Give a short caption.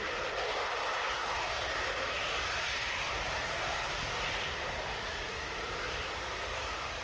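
Boeing 767-200ER's twin jet engines running at low thrust as the airliner taxis on the runway.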